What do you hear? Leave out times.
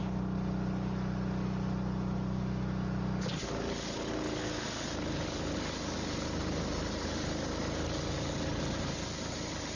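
Gas pressure washer engine running steadily.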